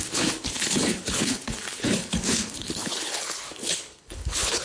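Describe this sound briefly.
Thick slime with clay mixed in being kneaded, squeezed and stretched by hand, giving dense crackling and sticky tearing clicks.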